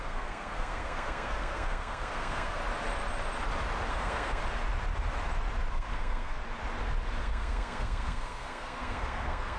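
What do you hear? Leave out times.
Steady low rumble of traffic and diesel construction machinery.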